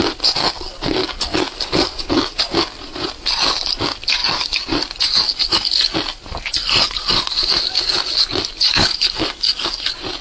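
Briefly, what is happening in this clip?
Close-miked crunching and chewing of carbonated ice cubes: a dense, continuous run of sharp cracks and crackles as the ice is bitten and ground between the teeth.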